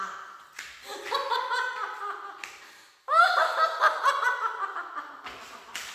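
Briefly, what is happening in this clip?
A woman laughing hard in three long bursts.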